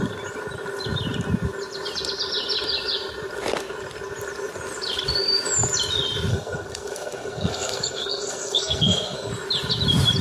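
Small songbirds singing and chirping, with short high twittering phrases overlapping throughout, over low gusts of wind on the microphone and a faint steady hum. A sharp loud click sounds about three and a half seconds in, and a smaller one a few seconds later.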